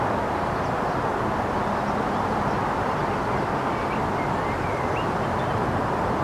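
Steady outdoor background rumble, with a few faint high chirps about three and a half to four and a half seconds in.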